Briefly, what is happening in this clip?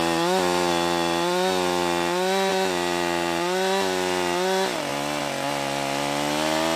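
Husqvarna two-stroke chainsaw running at high revs while cutting through a waterlogged sunken log, its engine pitch dipping again and again under load.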